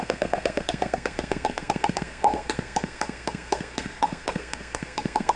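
A rapid, irregular run of short wet mouth pops, lip smacks made like kisses, about six a second, the loudest about two and a half seconds in.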